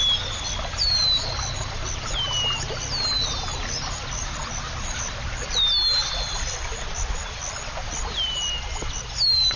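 Night-time nature ambience: insects, crickets by the sound, chirping in a rapid, even high-pitched pulse, with short falling whistled calls every second or so. A single sharp click near the end.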